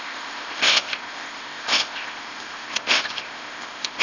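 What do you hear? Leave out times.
Ferrocerium rod (fire steel) struck with a scraper to throw sparks onto feather-stick shavings.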